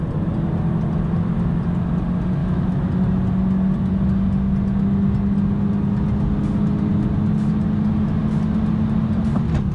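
Turbocharged 1.5-litre four-cylinder engine of a tuned 2017 Honda Civic EX-T at full throttle, heard from inside the cabin, its pitch climbing slowly as the car accelerates past 100 mph. Near the end there is a brief break and a drop in pitch as it shifts up. Heavy wind and road noise run underneath.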